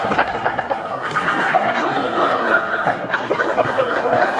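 A congregation laughing at a joke's punchline, many voices at once, with the preacher laughing along.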